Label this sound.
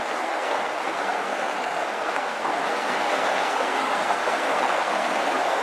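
stream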